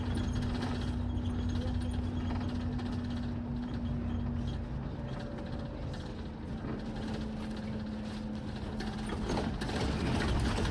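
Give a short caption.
Alexander Dennis Enviro400 MMC double-decker bus running along the road, heard from inside: a steady engine drone whose note steps down and back up a few times, with rattles from the body.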